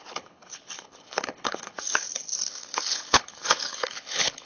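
A Hot Wheels blister pack being torn open by hand: the cardboard backing card ripping and the plastic blister crackling and crinkling, in a run of sharp cracks and short rasping tears.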